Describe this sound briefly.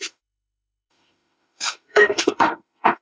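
Kitchen utensils and cookware clinking and knocking in short, separate strikes.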